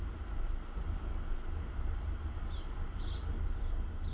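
Wind buffeting the microphone: a steady low rumble with hiss, rising and falling in level. A few faint high chirps come in the second half.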